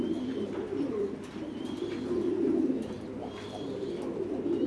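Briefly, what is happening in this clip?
Many caged Thai Titan meat pigeons cooing together without a break.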